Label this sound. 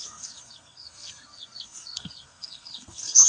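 bird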